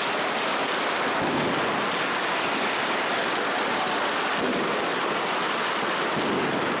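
Dense, continuous crackling of many firecrackers and fireworks going off all around, the individual bangs merging into a steady, loud din.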